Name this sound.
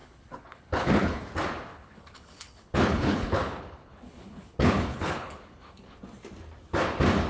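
rifle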